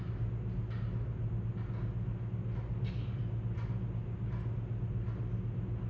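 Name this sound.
hand tools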